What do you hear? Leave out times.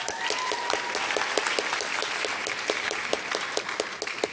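Applause.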